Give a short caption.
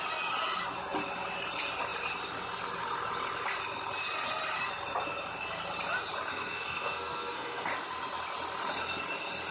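Tractor engine with a hydraulic log-loading crane running steadily.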